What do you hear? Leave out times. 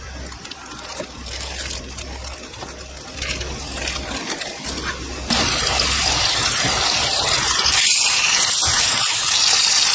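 Curry-powder-coated Spanish mackerel pieces sizzling in hot oil in a frying pan.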